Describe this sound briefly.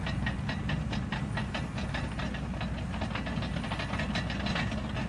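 Caterpillar earthmovers on sand, a D6T crawler dozer and a 966M wheel loader, their diesel engines running under a rapid, even clatter.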